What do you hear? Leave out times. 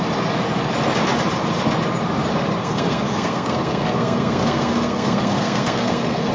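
Inside a 2002 Blue Bird CS transit bus under way: its Cummins ISC inline-six diesel and Allison B400R automatic transmission drone steadily over road noise, with a steady tone that comes and goes.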